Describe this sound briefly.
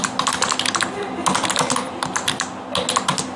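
Typing on a computer keyboard: quick runs of keystroke clicks with short pauses between words.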